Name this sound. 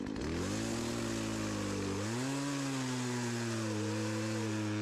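chainsaw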